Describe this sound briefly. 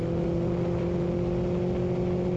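Mercury Pro XS 115 outboard motor driving a boat under way, heard close up: a steady engine note over a constant rushing hiss.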